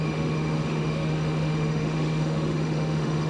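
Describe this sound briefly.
Circular sawmill's engine running at a steady, loud drone, driving the large circular saw blade.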